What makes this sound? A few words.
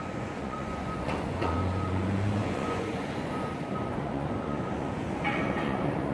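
elevated train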